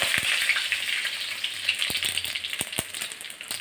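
Panch phoron seeds sizzling and crackling in hot oil in an aluminium kadai, a steady hiss scattered with sharp little pops. The sizzle eases off a little toward the end.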